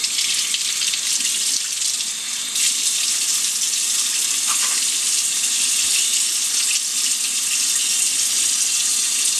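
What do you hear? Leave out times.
Kitchen faucet running steadily into a sink, the stream splashing over a crab being rinsed clean in gloved hands.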